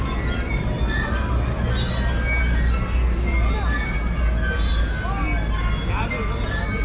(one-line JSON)
{"title": "Plaza Simon Bolivar, Valparaíso, Chile - playground swings", "date": "2015-11-28 19:15:00", "description": "Plaza Simon Bolivar, Valparaíso, Chile, on a Saturday spring evening, kids enjoying the squeaking swings on this square, which is surrounded by heavy traffic.\n(SD702, DPA4060)", "latitude": "-33.05", "longitude": "-71.62", "altitude": "16", "timezone": "America/Santiago"}